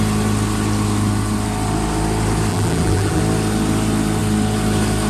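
A boat engine running at a steady speed, giving an even, unchanging drone.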